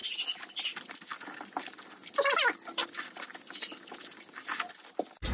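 Close-miked eating of fried eggs: small wet chewing clicks and lip smacks throughout. About halfway through comes one short, squeaky, pitched sound, the loudest moment.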